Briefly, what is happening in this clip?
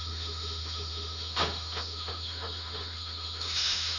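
A log-grapple excavator's engine and hydraulics are running.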